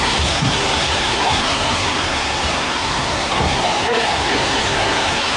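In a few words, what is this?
footsteps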